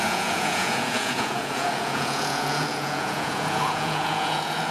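A pack of ministox stock cars, small Mini-based racing cars, running together round an oval track, many engines sounding over one another in a steady din.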